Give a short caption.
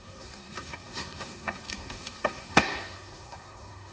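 Screwdriver and copper ground wire clicking and scraping against the metal ground bar of a breaker panel as the wire's terminal screw is tightened.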